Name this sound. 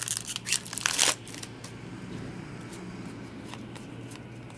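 card pack wrapper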